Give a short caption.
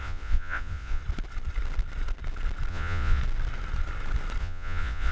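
Mountain bike descending a dirt singletrack at speed, heard through an action camera's microphone: heavy wind buffeting and the rumble and rattle of the bike over the trail, with a steady high whir over it.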